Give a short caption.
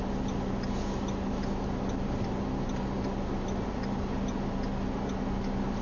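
Car's turn-signal indicator ticking at a steady, even rate inside the cabin, over the low steady hum of the car idling at a standstill.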